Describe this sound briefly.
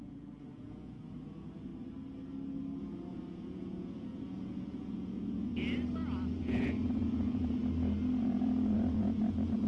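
Blimp's propeller engines running up to takeoff power, heard inside the gondola.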